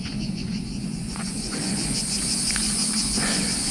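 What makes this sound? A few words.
cicada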